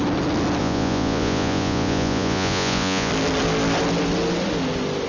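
Two drag-race cars launching side by side at full throttle: a Hemi-powered car and a nitrous big-block Firebird, both very loud. The engine note climbs and changes pitch about two and a half seconds in, and again about four and a half seconds in.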